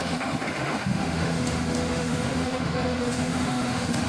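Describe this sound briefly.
Radio-controlled toy excavator working its boom and bucket in sand.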